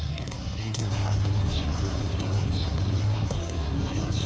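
Light, scattered clicks of die-cast toy cars being picked up, knocking together and set down on a wooden ramp, over a steady low outdoor rumble with faint bird chirps.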